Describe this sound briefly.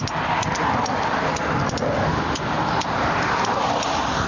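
Steady road-traffic noise with a string of sharp, irregular metallic clicks and clinks.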